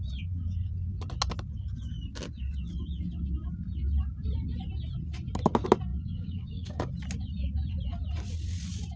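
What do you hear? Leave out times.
Small birds chirping in the background over a low hum, with a few sharp clicks.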